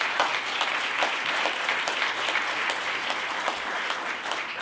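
Audience applauding: many hands clapping at once, steady and sustained.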